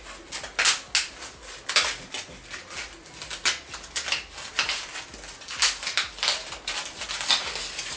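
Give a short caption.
Cut-off section of a thin plastic water bottle being rubbed dry in a cloth tea towel, the plastic crinkling in irregular sharp clicks.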